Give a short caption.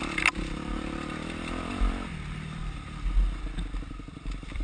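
Off-road motorcycle engine revving up and falling back over and over as the bike is ridden along a woods trail, with occasional sharp knocks and rattles from the bike over rough ground.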